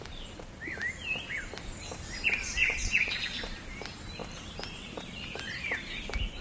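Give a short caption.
Small birds chirping and twittering in short calls over a low outdoor background.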